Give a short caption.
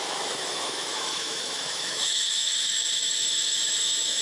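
Steady, high-pitched drone of insects in tropical forest.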